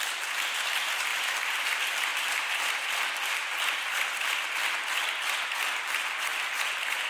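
Steady applause from the senators in the chamber: many people clapping together without a break.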